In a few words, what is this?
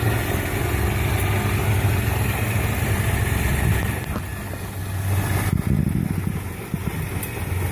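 rice transplanter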